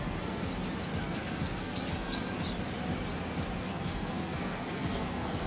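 Steady outdoor background noise with small birds chirping: a quick series of high, short chirps from about a second and a half to four seconds in, then a few fainter ones.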